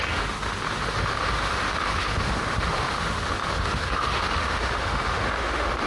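Steady road and engine noise heard from inside a moving car's cabin, a low even rumble and hiss.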